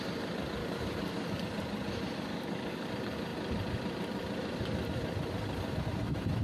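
Car engine idling steadily, a low even rumble, with a few low thumps near the end.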